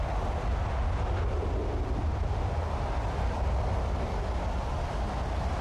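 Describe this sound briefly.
Strong wind buffeting the microphone in a continuous low rumble.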